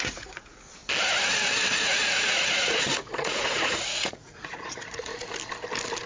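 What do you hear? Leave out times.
Reciprocating saw cutting black polyethylene water pipe in two runs.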